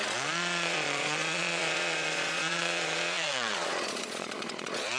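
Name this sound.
chainsaw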